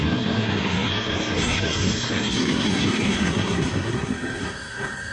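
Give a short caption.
Heavy vehicle noise.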